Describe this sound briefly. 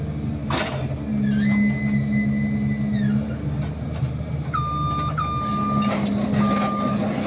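Caterpillar hydraulic excavator running steadily under load.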